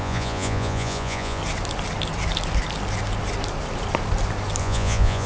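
A domestic cat chewing and licking a piece of watermelon held in fingers: many small, irregular wet clicks, over a steady low hum.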